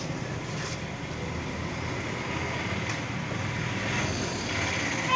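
Steady low background rumble, with a few faint knocks as a long knife slices a small shark on a wooden chopping block. A short, loud high-pitched beep comes near the end.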